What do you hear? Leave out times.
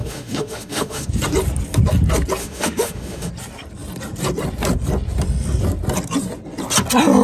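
Fillet knife sawing back and forth through a remora's tough, leathery skin and flesh, a long run of short scraping strokes; the knife is dull.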